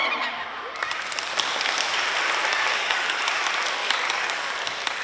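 Audience of schoolchildren applauding on cue in a large hall. The clapping swells about a second in and dies away near the end.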